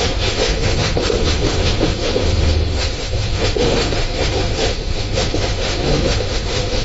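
Shaving brush swishing lather over the face in quick back-and-forth strokes: a faint, rhythmic bristle rubbing.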